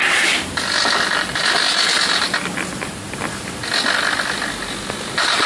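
Small servo motors of a pan-tilt camera mount whirring in about five short buzzy bursts as the camera swivels back and forth.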